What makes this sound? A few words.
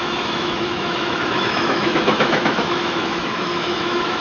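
train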